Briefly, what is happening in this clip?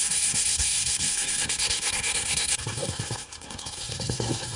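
AEG random orbital sander running on a fibreglass surfboard with a steady high whine.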